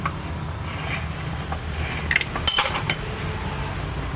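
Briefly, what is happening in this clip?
Light metallic clicks and clinks of a supercharger's steel gear and aluminium housing being handled during reassembly.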